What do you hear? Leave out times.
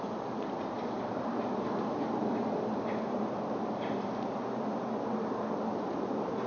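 Steady hiss of woodland background noise, with a few faint short clicks and rustles scattered through it.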